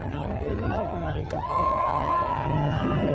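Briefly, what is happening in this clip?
Voices of players, coaches and onlookers at an outdoor football practice.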